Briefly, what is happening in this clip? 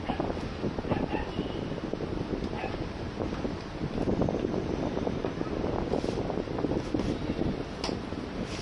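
Wind buffeting the microphone: a steady, fluctuating rumble and rustle.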